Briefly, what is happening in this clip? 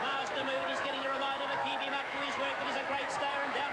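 A race caller's fast, continuous commentary, with no break, over what may be crowd noise.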